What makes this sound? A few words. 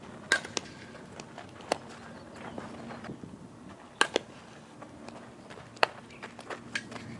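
softball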